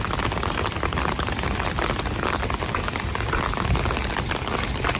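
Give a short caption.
Light rain falling, an even patter dotted with many small, sharp drop ticks.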